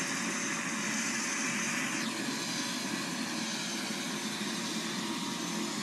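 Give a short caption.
Two Aérospatiale AS 350 Écureuil helicopters running on the ground with rotors turning: a steady turbine whine over rotor noise.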